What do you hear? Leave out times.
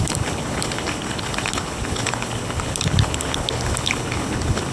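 Graupel mixed with snow pattering down, with many small pellets ticking irregularly as they strike.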